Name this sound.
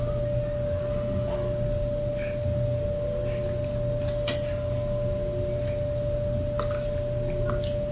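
eating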